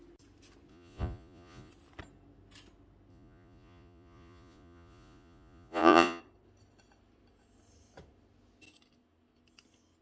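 Kitchen handling noises as a rolled pastry sheet on baking paper is unrolled and smoothed on a cutting board, and a plate and a pizza cutter are set down on it: soft knocks and clicks, with one much louder half-second rustling clatter about five and a half seconds in.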